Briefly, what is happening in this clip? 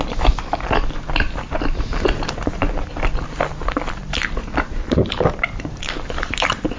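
Close-miked eating sounds from a lapel microphone: a person chewing a soft dessert, with many small clicks and snaps and a plastic spoon working in a plastic cup.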